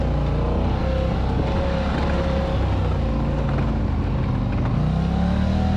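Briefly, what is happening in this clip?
Off-road vehicle engine running under way, its pitch rising and falling as the throttle is opened and eased off again and again.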